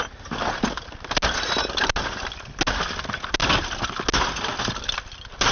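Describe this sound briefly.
Televisions being smashed in a steel dumpster.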